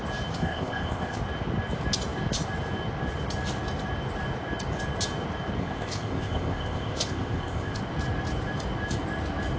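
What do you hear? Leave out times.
Union Pacific intermodal freight train rolling slowly past: a continuous low rumble of the cars, steady high-pitched tones from the wheels, and irregular sharp clicks of wheels over the rail joints.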